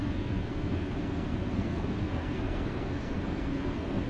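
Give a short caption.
Interior running noise of a Paris Métro MP14 rubber-tyred train in motion: a steady rumble with a low hum.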